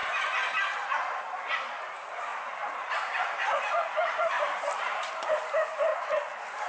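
Hunting dogs barking and yelping, several calls overlapping, with a run of quick short yelps in the second half.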